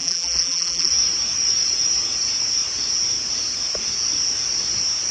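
Night insect chorus, crickets giving one steady, high-pitched continuous trill.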